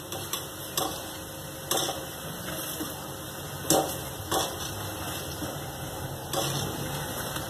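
A wire skimmer clinks several times against an iron kadai while turning dal fritters in hot frying oil. Under the clinks, the oil sizzles with a steady hiss.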